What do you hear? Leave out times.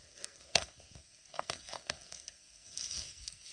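A porcini mushroom being gripped and pulled by hand out of dry conifer-needle litter and soil: faint crackling and rustling of needles and twigs.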